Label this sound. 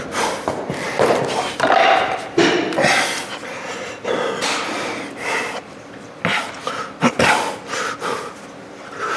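breathing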